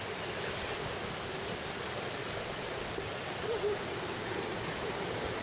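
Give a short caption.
Waterfall pouring down a rock face: a steady, even rush of falling water.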